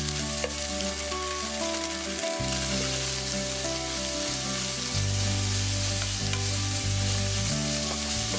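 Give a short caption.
Shrimp and sliced satsuma-age fish cakes sizzling in hot olive oil with garlic in a frying pan, stirred and turned with a wooden spatula.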